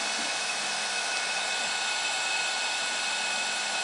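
Electric hydraulic pump of a JX F1650 RC model crane running steadily, an even whirring hiss with a thin high whine.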